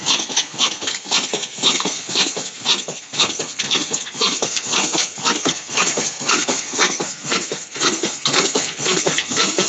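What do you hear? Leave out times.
Old Ruston Hornsby stationary diesel engine running at slow speed.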